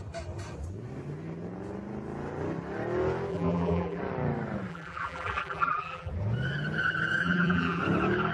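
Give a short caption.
Supercar engine revving up and down repeatedly.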